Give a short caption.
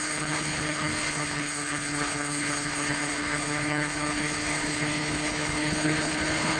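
Tek Sumo flying wing's electric motor and propeller heard from the onboard camera in flight: a steady whine over a rush of air.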